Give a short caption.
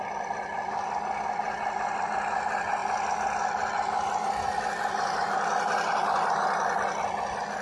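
Electric drive motor and gearbox of a WPL B36 Ural RC model truck whining steadily as it crawls over rocky dirt.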